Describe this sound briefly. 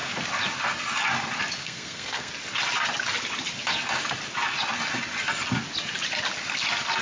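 Food sizzling in a pot or pan during cooking.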